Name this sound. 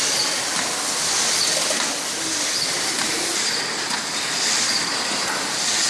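die cutting machine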